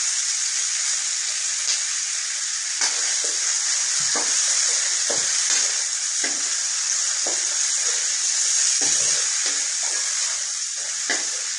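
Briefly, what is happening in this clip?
Beef sizzling in hot oil in a frying pan, a steady high hiss.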